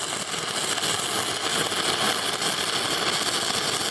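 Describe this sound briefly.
Shielded metal arc welding with a 6013 electrode: the arc crackles steadily as the rod runs a bead.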